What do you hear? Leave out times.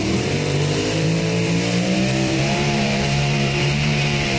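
Super Mod two-wheel-drive pulling truck making a full-throttle pull: the engine runs steady.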